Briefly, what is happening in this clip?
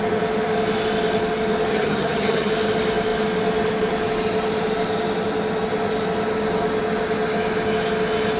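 Metal lathe running at steady speed with a constant whine, while a hand file rasps against the spinning ACME-threaded shaft, deburring the freshly cut threads by taking the wire edges off their tops. The file's rasp swells and fades as it is worked along the threads.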